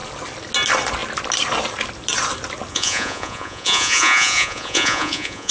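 A long metal spatula stirs a thick chicken and potato curry in a metal karahi, scraping and clinking against the pan about once a second. Some strokes leave a short metallic ring. This is the stage where freshly added garam masala paste is being stirred in.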